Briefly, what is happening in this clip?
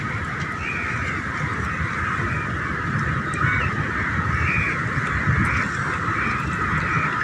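A dense, unbroken chorus of many birds calling at once, over a low steady rumble.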